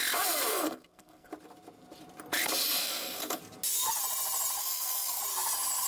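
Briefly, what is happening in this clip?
Angle grinder grinding the paint off a steel propane bottle down to bare metal.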